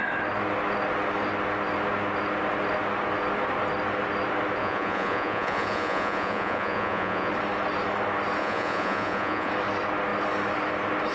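Steady background hum made of several held low tones, unchanging throughout, with no distinct tool clicks or knocks.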